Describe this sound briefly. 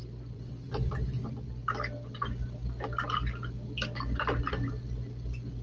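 Paintbrush being swished and tapped in a cup of rinse water: irregular small splashes and clicks against the cup.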